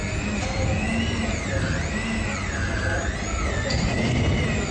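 Electric stand mixer running, its beaters working cream cheese in a stainless steel bowl; the motor whine rises and falls unevenly in pitch.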